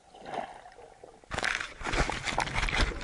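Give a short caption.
Water sloshing and splashing close to the microphone, with gurgling.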